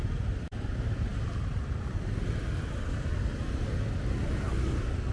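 Outdoor street-market noise dominated by a steady, heavy low rumble, with the sound cutting out for an instant just under half a second in.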